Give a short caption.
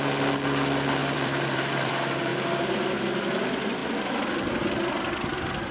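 Agusta A109 medical helicopter's rotor and twin turbines running loud as it climbs away overhead. Its tones sweep lower as it passes over and departs.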